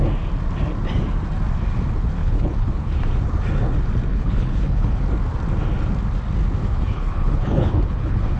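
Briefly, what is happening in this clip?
Wind rumbling over the microphone of a handlebar camera on a moving bicycle.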